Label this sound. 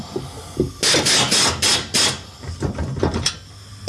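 impact wrench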